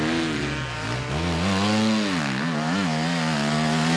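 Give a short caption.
Enduro motorcycle engine running hard.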